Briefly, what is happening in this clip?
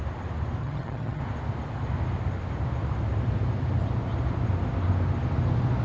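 Diesel locomotives of an approaching freight train: a low engine hum and rumble growing steadily louder as the train comes closer.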